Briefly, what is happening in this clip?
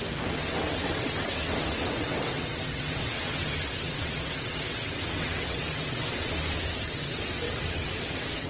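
Compressed-air paint spray gun hissing as it sprays paint onto a car body panel.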